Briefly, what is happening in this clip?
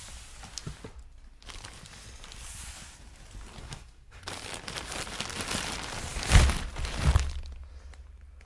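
Rustling and crinkling as a box of sports cards and its packaging are handled, in three stretches.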